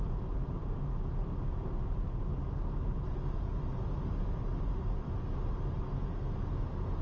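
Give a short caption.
2024 Porsche Cayenne under way: a steady, even rumble of road, tyre and engine noise, mostly low in pitch, with no rise or fall through the stretch.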